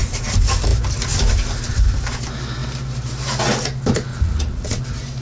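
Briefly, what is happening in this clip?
Corrugated cardboard shipping box handled by hand as it is unpacked: flaps rubbing and folding, with scattered soft knocks and thumps.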